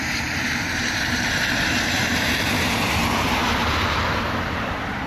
Soundscapes > Urban
auto7 copy
car, traffic, vehicle